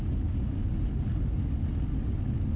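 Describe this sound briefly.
Steady low rumble of a car driving along a highway: road and engine noise heard from inside the cabin.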